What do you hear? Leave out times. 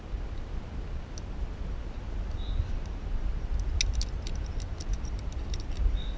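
Metallic clicking of a quickdraw's carabiners as the climber grabs it and clips the rope in.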